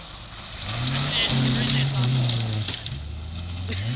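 Rally car engine running hard at high revs on a gravel stage, then dropping in pitch about three seconds in as it comes off the throttle for a dirt corner.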